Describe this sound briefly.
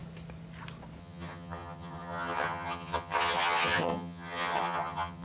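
Plastic parts of a Matchbox toy car wash playset being handled, with small die-cast cars rolled and scraped along the plastic track in rattling bursts.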